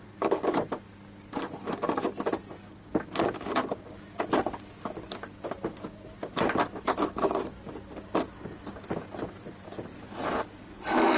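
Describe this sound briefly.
Handling noises on a plastic car headlight housing: a rubber dust cover and bulb fitting being pressed and worked into the socket at the back.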